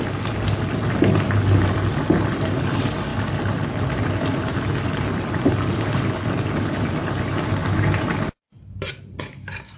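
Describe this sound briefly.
Coconut-milk sauce simmering in a wok while a wooden spatula stirs it, with a few sharp knocks of the spatula against the pan.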